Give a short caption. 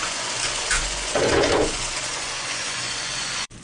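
Kitchen sounds in several short cuts. A steel balloon whisk clicks rapidly against a glass bowl as batter is beaten. Later comes a steady hiss of thin batter cooking in a hot nonstick frying pan, with several sharp knocks of utensils and bowl against the pan and stove.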